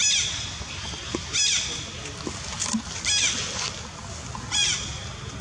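A series of short, high-pitched animal calls, each a brief rising-then-falling cry, repeated about every second and a half.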